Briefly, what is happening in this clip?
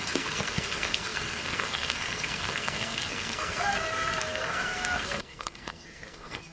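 A steady rushing noise with hens calling over it.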